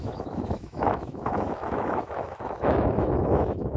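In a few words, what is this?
wind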